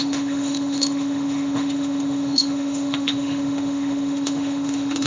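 A steady low hum, one unchanging tone, with a few scattered sharp ticks and clicks; the two loudest come about a quarter second and two and a half seconds in.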